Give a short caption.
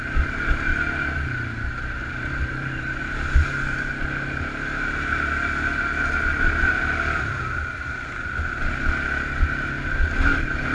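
Single-cylinder four-stroke ATV engine running at varying throttle, its pitch rising and falling, with a steady high whine over it and several sharp knocks.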